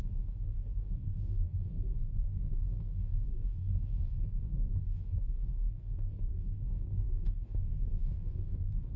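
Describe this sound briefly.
Car driving slowly over a wet, slushy, rutted road: a steady low rumble of engine and tyres, with a few faint clicks.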